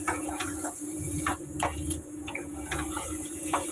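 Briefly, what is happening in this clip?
A spatula stirring a thick taro-leaf and prawn mash in a nonstick frying pan, making irregular clicks and scrapes against the pan.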